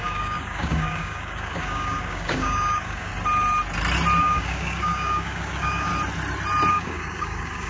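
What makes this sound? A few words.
tractor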